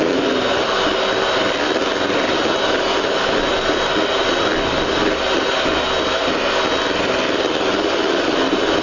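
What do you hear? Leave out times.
Electric hand mixer running steadily with a constant whine, its beaters whipping cream to stiff peaks.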